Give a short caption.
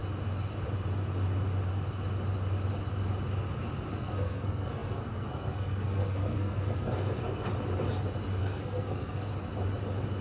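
Diesel locomotive engine drones steadily as the train rolls slowly through the station.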